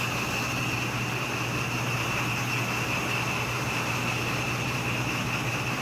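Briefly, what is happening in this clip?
Ship's engine running with a steady low drone under a constant rush of wind and water noise.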